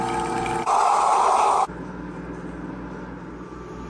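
Commercial espresso machine pulling two shots, its pump humming steadily. About a second in there is a much louder noisy burst lasting about a second, then a quieter steady hum.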